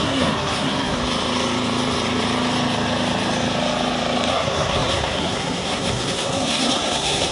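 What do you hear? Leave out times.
A steady engine drone with a constant low hum.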